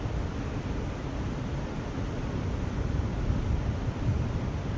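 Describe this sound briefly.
Wind buffeting the microphone in uneven gusts over the steady rush of a shallow river riffle.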